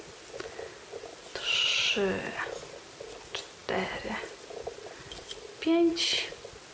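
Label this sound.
woman's voice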